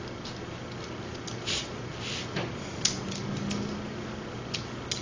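Light scattered clicks and short scrapes of small plastic RC truck parts and a hand screwdriver being handled while camber links are fitted to the chassis, with one sharper click about three seconds in.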